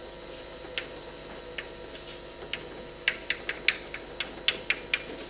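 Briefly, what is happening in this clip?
Chalk clicking and tapping on a blackboard as words are written, in quick irregular strokes.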